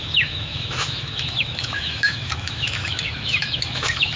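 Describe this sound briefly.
Chickens calling, with many short, high, falling peeps throughout. A metal spoon clicks sharply against a ceramic bowl a couple of times.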